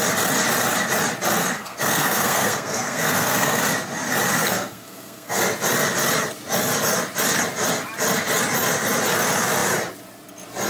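Handheld gas blowtorch flame hissing steadily as it sears cubes of beef on a wire grill. The flame sound drops out briefly about four and a half seconds in and again about nine and a half seconds in, then comes back.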